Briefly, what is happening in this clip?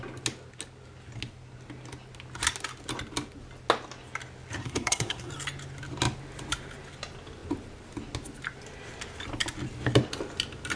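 Irregular sharp clicks and scrapes of pliers working against the resin lamp base and its metal fittings as old hot glue is picked and cut away. A low steady hum sits underneath.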